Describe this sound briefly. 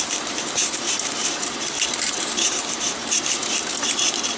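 Salt-free garlic and herb seasoning being shaken from its shaker over sliced conch in a steel bowl: a faint, irregular patter of small ticks.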